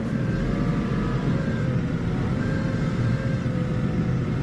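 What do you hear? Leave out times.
Hitachi 120 wheel loader's diesel engine running and working, heard from inside the cab, its note rising and falling several times as the load changes.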